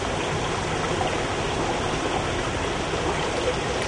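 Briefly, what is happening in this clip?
Small woodland brook flowing steadily over rocks and shallows, an even, unchanging rush of water.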